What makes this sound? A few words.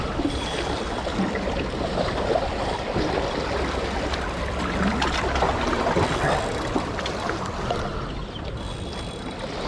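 water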